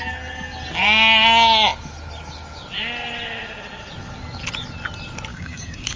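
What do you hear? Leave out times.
Sheep bleating: about six separate quavering bleats.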